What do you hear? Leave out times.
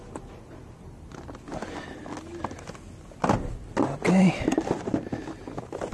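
Plastic blister packs of model buses being handled on a shelf.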